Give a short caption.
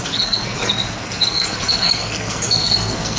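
Killdeer calling.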